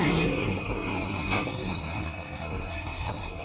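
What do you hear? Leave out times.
Twin WDG-4 (EMD GT46MAC) diesel locomotives idling with a steady low rumble.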